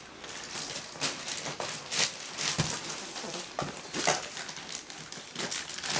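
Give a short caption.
Plastic courier mailer bag crinkling and rustling in a run of irregular crackles as it is pulled and torn open by hand.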